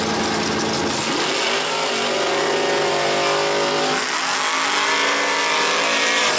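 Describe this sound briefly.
Fox-body Ford Mustang drag cars' engines.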